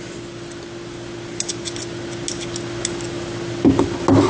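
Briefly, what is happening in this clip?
Irregular clattering, knocking and rattling of a turntable's plastic base and housing being handled and fitted back together, over a faint steady hum.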